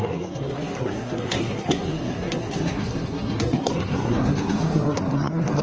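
Interior noise of a MAZ 103 city bus under way: the engine runs with a steady low drone while the body and fittings rattle and click, the drone growing a little louder about four seconds in.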